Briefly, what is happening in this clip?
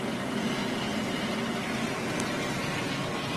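Steady running of a 1968 GMC 4903 Buffalo coach's diesel engine at highway cruising speed, with road and wind noise, heard inside the coach.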